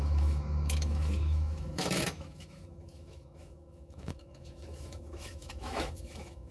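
Metallic clinks from working loose the fan clutch fasteners on a Mitsubishi L300's 4D56 engine: a low hum for the first two seconds, one sharp ringing clink about two seconds in, then a few lighter taps.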